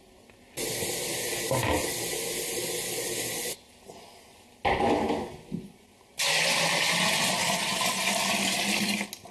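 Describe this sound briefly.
Cold water pouring and splashing into a plastic fermenter of wort, in several stretches that start and stop abruptly.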